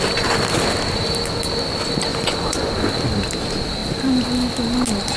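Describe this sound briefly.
Wood campfire crackling with scattered sharp pops, over a steady high chirring insect chorus of crickets.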